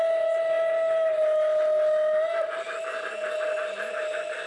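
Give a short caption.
LGB garden-scale model trains running on outdoor track with a fast, continuous rattle of wheels and motor.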